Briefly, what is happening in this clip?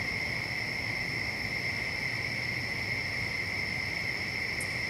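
Crickets chirring in a steady, unbroken high-pitched trill.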